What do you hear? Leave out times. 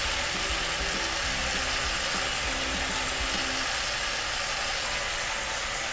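Spaghetti with tomatoes sizzling steadily in oil in a frying pan, while black pepper is ground over it with a hand pepper grinder.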